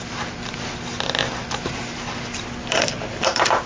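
A few light clicks, then a quick cluster of sharp metallic clicks and clatter near the end, as a hex key and a steel toggle clamp are handled and fitted on a plywood board.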